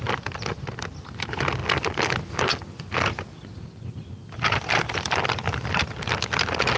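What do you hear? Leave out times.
Irregular rustling and crinkling close to the microphone, with many small clicks: things being handled and rummaged through, likely packaging.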